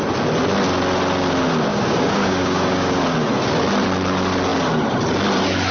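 Small Stihl power-equipment engine running on a cold start in deep cold, revved up and down about once a second.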